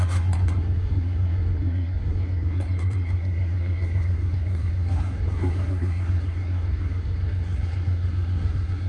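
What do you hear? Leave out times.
Freight train of anhydrous ammonia tank cars rolling slowly past: a steady low rumble from the wheels on the rails, with faint high-pitched squeals and light clanks now and then.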